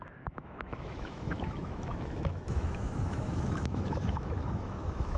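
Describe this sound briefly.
Surf water sloshing and splashing around a camera at water level, with breaking waves and wind on the microphone.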